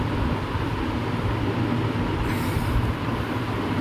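Steady background noise, a low rumble with a faint hum and hiss, with a brief higher hiss about two and a half seconds in.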